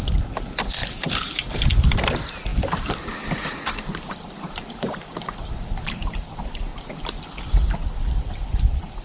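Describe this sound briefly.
Wind gusting on the microphone, heard as a low rumble, and water lapping against a bass boat's hull.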